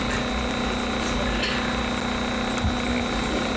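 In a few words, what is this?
background hum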